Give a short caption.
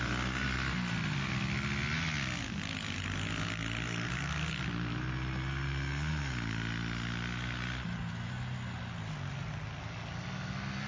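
Pit bike engine revving up and dropping back again and again as the bike is ridden hard round a dirt track, the pitch climbing through each gear and falling off into the corners.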